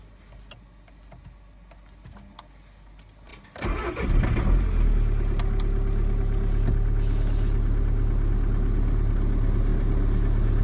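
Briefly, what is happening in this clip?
VW Golf 6 1.6 TDI four-cylinder turbodiesel idling steadily on a cold start in sub-zero weather.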